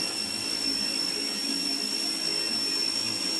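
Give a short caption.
Ryobi electric pressure washer running and spraying concrete: the jet hisses against the slab under a steady high-pitched whine, with a rough, churning low rumble beneath.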